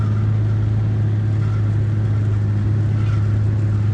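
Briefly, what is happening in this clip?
Snow cat engine running steadily under way, a deep, even drone.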